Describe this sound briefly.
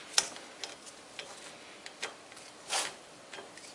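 Irregular metal clicks and taps of a hand tool working the bottom-bracket cup of a Start-Shosse road bike as it is unscrewed.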